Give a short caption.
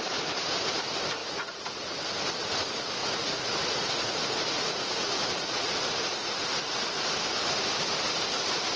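Whitewater rapid pouring over a rocky drop: a loud, steady rush of churning water.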